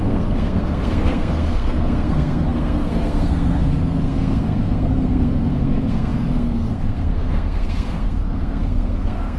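Engine and road rumble heard inside the cabin of a moving TransJakarta city bus. The engine's hum drops in pitch and fades about six to seven seconds in, leaving a lower rumble.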